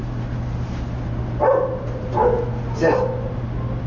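A dog barking twice, about one and a half seconds in and again about a second later, over a steady low hum.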